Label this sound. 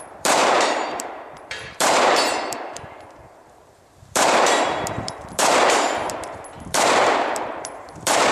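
pistol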